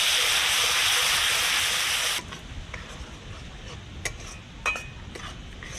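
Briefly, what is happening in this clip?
Spice paste sizzling hard in hot mustard oil in a kadai after a splash of water, stirred with a flat spatula.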